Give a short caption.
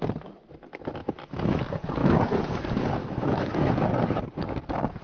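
Snowboard riding down through snow.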